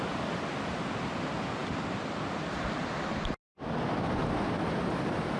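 River water rushing over a rocky riffle: a steady rush that breaks off for an instant just under three and a half seconds in, then carries on.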